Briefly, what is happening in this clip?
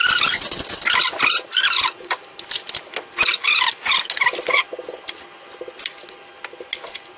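Pieces of crushed lava rock dropped from a hand onto the bare glass floor of an empty aquarium and pushed into place, rattling and clicking against the glass.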